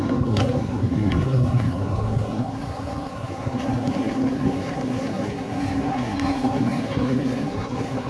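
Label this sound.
machine hum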